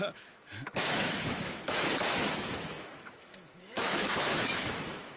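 Several single rifle shots fired from the prone position, unevenly spaced a second or two apart, each with a long fading tail. This is cover fire in a live-fire drill.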